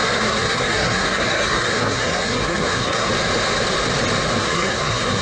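Steady rushing background noise inside a Boeing 737 cockpit, with a faint hum from the parked airliner's airflow and equipment.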